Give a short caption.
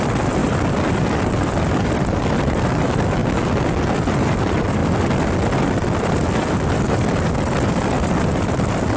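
Steady road and wind noise of a car driving at speed, with wind buffeting the microphone.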